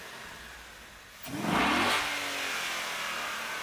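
Ford 5.0 Coyote V8, fitted with a twin cold-air intake, revved once: a sudden, loud blip about one and a half seconds in, then the revs falling away slowly.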